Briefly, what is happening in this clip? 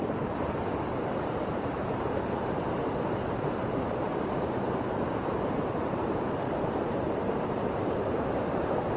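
Fast mountain stream rushing over rocks and small cascades: a steady, even rush of water.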